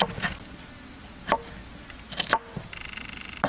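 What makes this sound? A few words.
chopping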